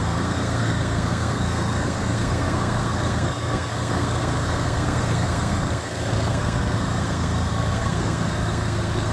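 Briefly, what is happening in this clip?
ATV engine running at steady, low trail-riding revs, heard from on board the moving machine.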